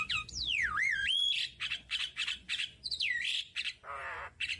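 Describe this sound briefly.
Javan myna (jalak kebo) singing a long, varied run of short whistles, chirps and harsh squawks, with quick sliding notes and bursts of rapidly repeated notes.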